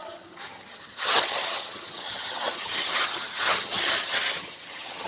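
Thin plastic film crinkling and rustling in several short bursts as it is peeled off a sheet of butter pastry.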